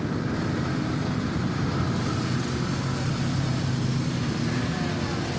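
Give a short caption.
Several vintage two-stroke snowmobile engines running at low speed as the sleds pull past one after another, a steady overlapping engine drone.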